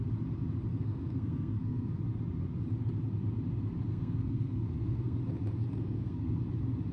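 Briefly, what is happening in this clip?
Steady low drone of an airliner's jet engines and rushing airflow, heard inside the passenger cabin in flight.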